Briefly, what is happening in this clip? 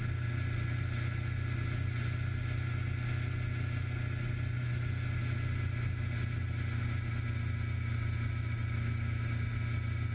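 A vehicle's engine heard from a camera mounted on the vehicle, running at steady, nearly constant revs. Its drone shifts only slowly and slightly in pitch, with no gear changes.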